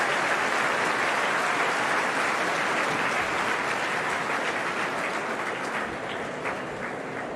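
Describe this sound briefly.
Large opera-house audience applauding a curtain call.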